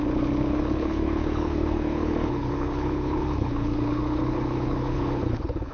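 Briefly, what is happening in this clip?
Suzuki DR-Z400's single-cylinder four-stroke engine running while the bike is ridden along a dirt trail.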